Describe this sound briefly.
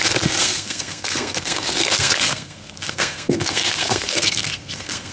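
Crumpled newspaper and brown kraft packing paper rustling and crinkling in irregular bursts as it is pulled out of a cardboard box by hand, with a few sharp knocks.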